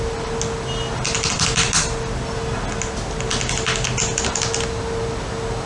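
Computer keyboard keys clattering in two short bursts, about a second in and again from about three to four and a half seconds in, over a steady hum.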